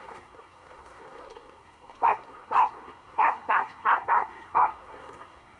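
Small fluffy dog barking in short barks at the RC car it is chasing: a quick run of about seven beginning about two seconds in, a pause, then another bark near the end.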